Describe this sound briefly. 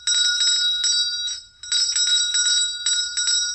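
Old-fashioned door bell ringing continuously on one medium note, its clapper striking rapidly.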